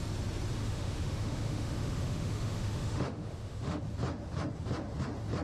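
Steady drone of a Ka-52 helicopter's coaxial rotors and twin turboshaft engines heard inside the cockpit. About three seconds in, a run of about seven sharp reports, about three a second, from the helicopter's weapons firing on the attack run, the drone dipping under them.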